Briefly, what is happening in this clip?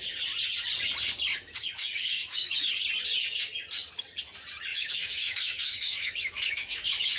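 Budgerigars chattering and warbling almost without pause, a dense run of quick high chirps and squeaks with short breaks, with a few dull thumps now and then.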